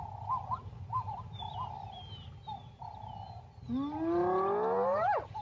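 A spotted hyena gives one long whoop about three and a half seconds in, rising steeply in pitch for about a second and a half, then cutting off sharply. Before it comes a string of short, higher calls, with faint bird chirps above throughout.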